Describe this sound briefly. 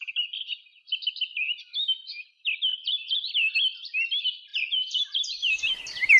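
Many birds chirping and calling over one another.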